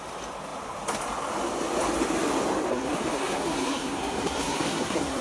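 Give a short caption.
A passenger train passing close by on the track.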